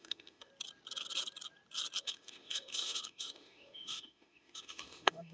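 Spinning fishing reel being handled close up: irregular scraping and small clicks of the spool, line and reel body under the fingers, with one sharp click near the end.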